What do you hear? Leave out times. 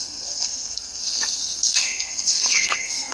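Steady high-pitched insect chorus, with scattered sharp clicks and a few short falling squeaks.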